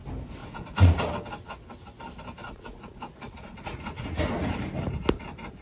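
Hamster licking and mouthing the metal sipper tube of a water bottle: faint rapid clicking, with a knock about a second in and a denser run of clicks about four to five seconds in.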